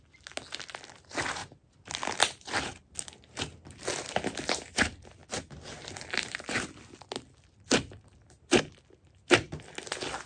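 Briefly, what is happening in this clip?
Hands squeezing, stretching and folding glossy slime.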